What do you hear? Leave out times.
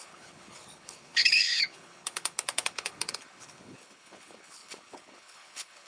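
Steel trowel tapping red bricks down into wet mortar and scraping mortar along the courses. It makes scattered sharp taps and knocks.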